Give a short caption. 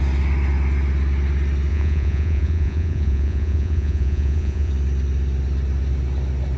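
A truck driving: steady engine and road hum.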